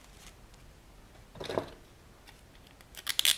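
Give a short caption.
Scissors snipping through paper in a few short, separate cuts.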